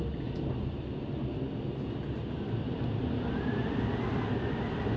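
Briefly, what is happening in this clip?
Running noise of a Zentralbahn narrow-gauge passenger train heard from inside the carriage: a steady low rumble with a few sharp knocks from the wheels on the track.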